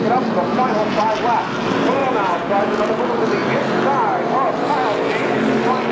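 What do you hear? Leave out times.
A pack of SK Modified race cars with small-block V8s running at racing speed around a short oval, heard from trackside: a steady, loud blend of engines whose pitch keeps rising and falling as the cars pass and go through the turns.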